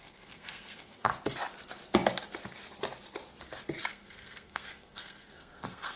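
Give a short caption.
Raw oxtails being mixed and turned by hand in their dry rub, with faint crinkling.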